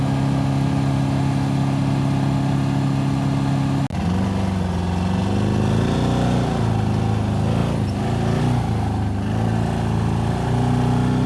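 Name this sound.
ATV engine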